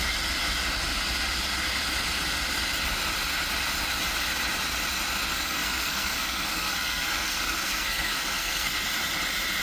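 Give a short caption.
Union Pacific 4014 Big Boy steam locomotive releasing steam from its cylinder cocks, a loud, steady hiss with no exhaust beats.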